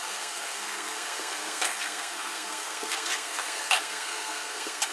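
A brush scrubbing a wet, soapy blanket spread on a stone floor: a steady rasping hiss, with a few sharp knocks in the second half.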